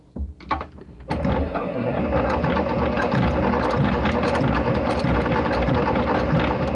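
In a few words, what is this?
sewing machine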